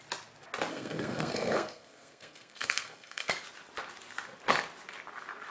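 Plastic stretch wrap and packing tape on a cardboard box being slit with a utility knife and torn off: a longer tearing noise about a second in, then short, irregular rips and crackles.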